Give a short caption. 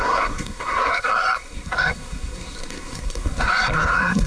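Canada goose honking.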